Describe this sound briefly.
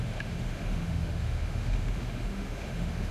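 Low, muffled, uneven rumble of water moving around a GoPro sealed in its waterproof housing under water, with a faint click now and then.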